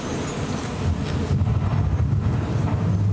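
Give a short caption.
Crowd murmur.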